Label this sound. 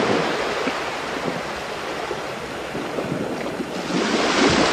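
ocean waves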